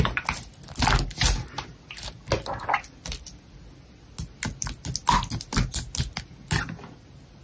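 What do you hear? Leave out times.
Clear jelly slime being pressed and squeezed by hand, giving irregular sticky clicks and pops in clusters with short pauses between.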